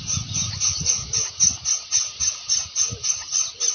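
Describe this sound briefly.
Greater coucal nestling begging.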